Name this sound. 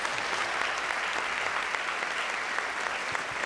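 applause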